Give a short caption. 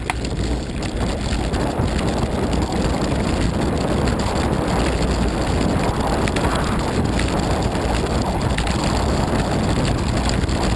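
Downhill mountain bike rolling down a snowy track.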